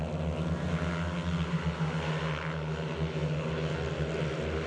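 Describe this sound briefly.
Several speedway motorcycles racing, their 500 cc single-cylinder methanol engines running hard, the engine pitch rising and falling as the bikes go round the track.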